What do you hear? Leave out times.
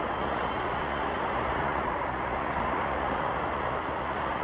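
Boeing 747-400 freighter's four turbofan engines running at taxi power: a steady loud rush with a high whine.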